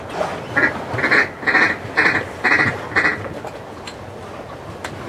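A run of about six loud duck quacks, evenly spaced at about two a second, ending a little past the middle.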